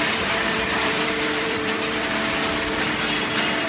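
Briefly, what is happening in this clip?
Waste baler production line running: steady machinery noise with a constant hum from its motors.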